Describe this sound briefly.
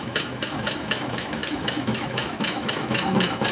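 Dry breading mix of flour, starch and spices being stirred in a bowl.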